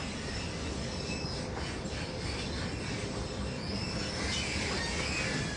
Soundscapes > Urban
Berlin - escalator squeek
I recorded this while visiting Berlin in 2022 on a Zoom field recorder. This is the sound of an escalator at one of the metro stations.